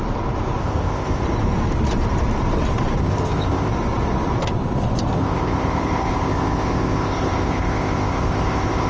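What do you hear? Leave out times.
Heavy truck cab at cruising speed: a steady low diesel engine drone mixed with tyre and road noise, and a thin steady tone over it. The level hardly changes.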